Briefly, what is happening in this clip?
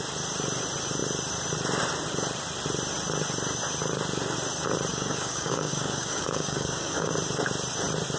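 Domestic cat purring softly while its cheek and chin are scratched, with faint rustling and small clicks of fingers in fur and bedding.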